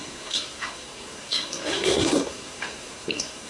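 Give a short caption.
Eating sounds: scattered light clicks and taps of chopsticks and a spoon against ceramic bowls.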